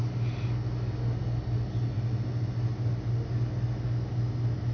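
Steady low hum with a faint rumble underneath, holding an even pitch throughout.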